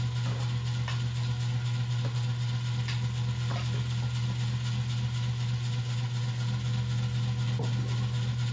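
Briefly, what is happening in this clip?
A steady low mechanical hum, with a few short, light clinks of cutlery on dishes scattered through it.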